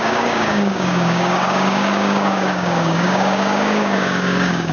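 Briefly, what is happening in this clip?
Pickup truck doing a burnout, its engine held at high revs with the pitch wavering up and down as the rear tyres spin and squeal against the pavement.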